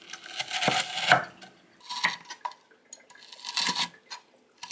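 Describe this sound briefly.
Paper towel rustling.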